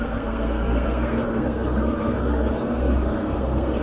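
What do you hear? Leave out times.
Wind buffeting the microphone, a low rumble that swells and drops, over a steady rushing noise of movement outdoors.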